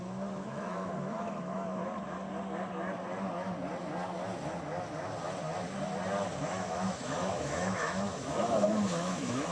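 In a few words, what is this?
jet ski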